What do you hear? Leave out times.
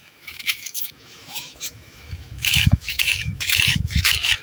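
A knife slicing soft white food directly on bare rock: a run of short crunches and clicks as the blade cuts through and taps and scrapes the stone.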